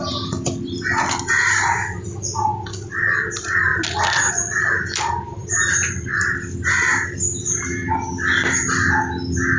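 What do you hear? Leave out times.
Birds calling over and over in short, closely repeated notes, with a steady low hum underneath.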